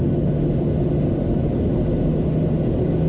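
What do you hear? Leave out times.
Boeing 737-700's CFM56-7B jet engines running at taxi power, heard inside the cabin over the wing: a steady low drone with rumble.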